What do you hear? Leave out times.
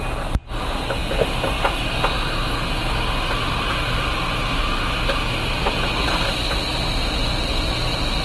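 Hot-air rework station blowing steadily on the PS5 motherboard's HDMI port to melt its solder for removal: an even rushing of air over a low hum.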